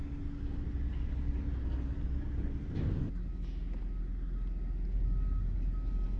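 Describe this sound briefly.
Big tractor's diesel engine running as it reverses a loaded-size grain chaser bin.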